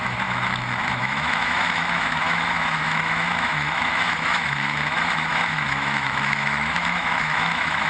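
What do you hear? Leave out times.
30cc two-stroke petrol engine with a Quickdraw tuned pipe, on an RC racing catamaran, heard close up from on board running flat out at high revs.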